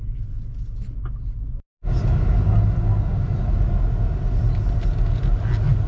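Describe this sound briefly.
A car's low steady rumble heard from inside the cabin while it sits at idle.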